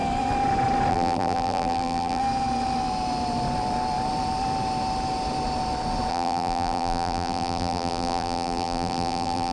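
Eachine X220 quadcopter's brushless motors and propellers whining at a steady high pitch, recorded by the onboard camera, with wind rush underneath. The pitch dips briefly just after the start and climbs near the end.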